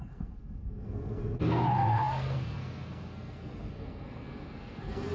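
Ford F-150 pickup's 5.4 V8 launching hard, the engine revving and the tires skidding on asphalt, starting suddenly about one and a half seconds in and then easing off.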